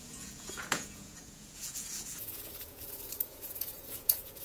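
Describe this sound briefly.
Small pressed-steel toy parts being rubbed by hand: a steady scratchy rubbing.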